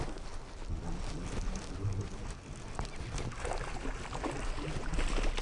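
Wind noise on the microphone, a steady low rumble, with small scattered clicks and light splashing as a hooked bass is reeled in to the bank.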